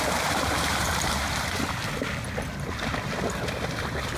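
Dogs running and splashing through shallow river water, loudest in the first second or so and fainter after.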